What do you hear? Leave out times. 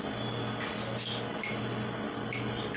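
Liquid drops from a small dropper bottle falling into a bowl of water.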